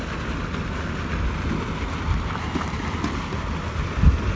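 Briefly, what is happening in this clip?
Wind rumbling on the microphone over a steady outdoor hiss.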